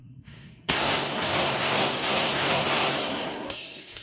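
Rapid string of handgun shots fired in an indoor range with concrete walls, starting about a second in at roughly two to three shots a second, each report ringing off the walls; the string stops just before the end.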